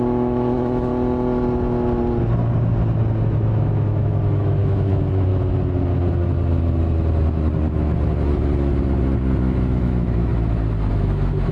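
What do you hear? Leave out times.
2019 Yamaha MT-09's three-cylinder engine running through an Akrapovic carbon full-system exhaust with no dB killer, heard from the rider's seat.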